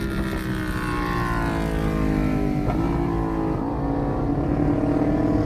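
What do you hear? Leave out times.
Vehicle engines revving and passing, the pitch rising and falling several times over a constant low rumble.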